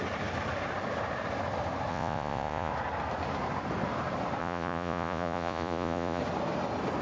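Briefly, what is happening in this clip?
Santa Fe 3751, a Baldwin 4-8-4 steam locomotive, blowing a chord on its steam whistle as it passes.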